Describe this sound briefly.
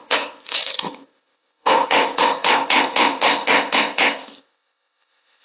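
Stopped dado being cut by hand in plywood: a handsaw sawing in several runs of quick back-and-forth strokes.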